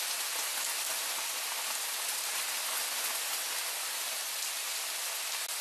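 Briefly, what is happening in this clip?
Steady rain falling: an even hiss, strongest in the high range, with many fine drop ticks.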